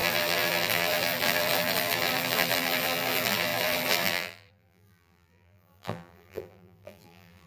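24 V DC battery-powered mixer grinder running at speed with its steel jar grinding a dry material to powder, a steady motor whine with blade noise, switched off about four seconds in and quickly spinning down. Then three short knocks follow, half a second apart, as the jar is handled on the base.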